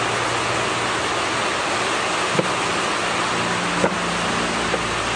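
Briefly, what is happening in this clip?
Steady rushing noise of running water, with a few brief light knocks.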